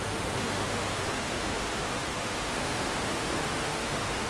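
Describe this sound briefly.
Steady, loud hiss of static from an analog FPV video receiver's audio channel, with a faint low hum underneath.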